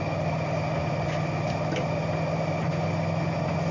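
Steady low background hum of room tone, with a few faint clicks of cards being handled.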